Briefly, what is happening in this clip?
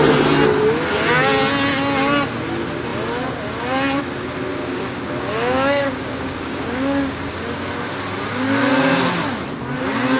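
Polaris 600 two-stroke snowmobile engine revving hard under load as the sled climbs a steep snow slope. The engine note surges up and down over and over as the rider works the throttle.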